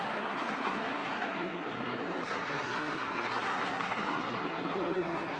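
Race car engines running at speed on the circuit, heard as a continuous dense engine noise with no single pass standing out.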